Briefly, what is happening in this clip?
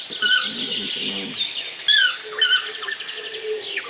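Yellow-throated toucan calling.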